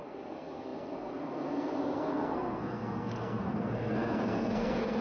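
A motor vehicle going by: a steady rush of engine hum and tyre noise that builds to a peak about four seconds in and then begins to fade.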